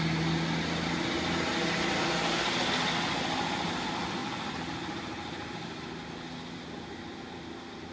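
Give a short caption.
Sprinter diesel multiple unit pulling away from the platform: its underfloor diesel engines build up as it accelerates past, with a faint high whine rising slowly above them.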